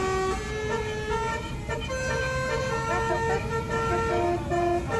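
Multi-tone bus horn (telolet) playing a tune of held notes that step from one pitch to the next about every half second to a second, over the steady low rumble of the bus running on the road, heard from inside the cab.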